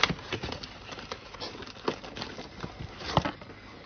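A cardboard software box being opened and a frosted plastic cartridge case slid out of it: rustling and scraping of card with small clicks. The loudest scrape is at the very start, with another sharp one about three and a half seconds in.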